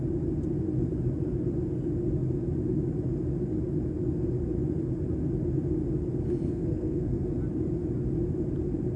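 Steady low rumble of outdoor field noise with no clear tone or crackle in it.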